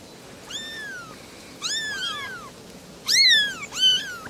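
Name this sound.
kitten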